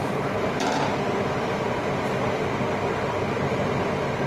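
Steady rushing hum over a pot of boiling cassava on the stove, with one short, sharp sound about half a second in as the glass lid comes off the pot.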